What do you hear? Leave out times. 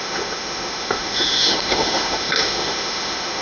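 A screwdriver and pliers clicking and knocking against the metal midsection housing of a 1999 Honda 8 hp outboard as it is pried loose: a handful of separate sharp clicks.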